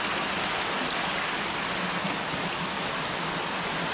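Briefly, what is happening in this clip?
Waterfall water rushing steadily over rock.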